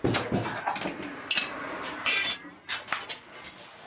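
Several sharp clinks and knocks of metal kitchen utensils and dishes, some ringing briefly.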